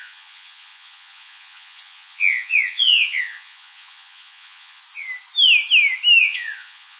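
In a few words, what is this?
songbird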